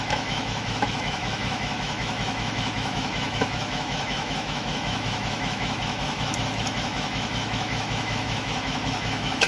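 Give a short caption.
An engine running steadily at idle, a low even drone with a fast pulse, with a few light clicks over it.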